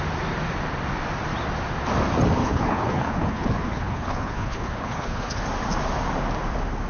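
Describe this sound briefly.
City street ambience.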